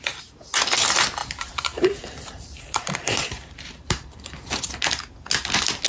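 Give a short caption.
A clear plastic bag of LEGO pieces crinkling as it is torn open and handled, with plastic pieces clattering onto a wooden tabletop. Later come scattered clicks of LEGO pieces being picked up and handled.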